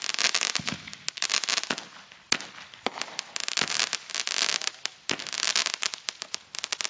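Small consumer aerial firework firing shot after shot, about one every second and a half. Each shot is a hiss thick with crackling pops, and a few single sharper bangs fall between them.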